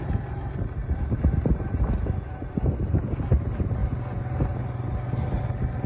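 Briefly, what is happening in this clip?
A moving vehicle's engine and road noise under steady wind rumble on the microphone.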